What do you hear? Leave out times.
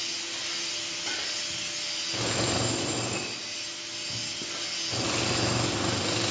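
Angle grinder cutting steel bar, its disc grinding continuously into the metal.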